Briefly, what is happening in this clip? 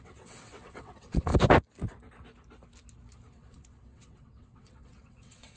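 Dogs panting.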